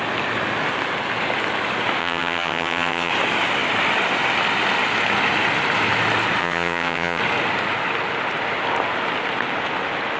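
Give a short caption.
Steady rain falling, mixed with the rushing water of a creek.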